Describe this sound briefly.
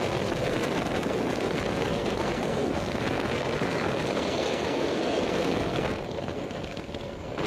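Wind rushing over the microphone of a camera on a moving motorcycle, with the motorcycle's engine and road noise beneath. It drops for a moment several times.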